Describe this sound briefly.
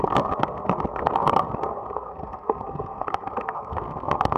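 Mountain bike descending a rough, wet dirt trail, heard through an onboard action camera's muffled microphone: a steady rushing of wind and tyres with frequent sharp knocks and rattles as the bike hits bumps.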